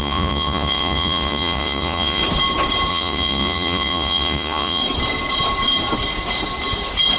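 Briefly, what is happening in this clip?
Saxon IV K narrow-gauge steam locomotive running, heard from its cab: a steady clatter of the running gear and rails with steam noise.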